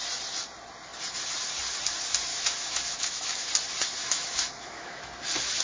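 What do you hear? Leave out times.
Baby wipe rubbed back and forth over a chipboard board, blending Gelatos crayon colour into the background.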